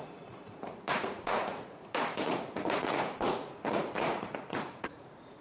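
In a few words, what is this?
firecracker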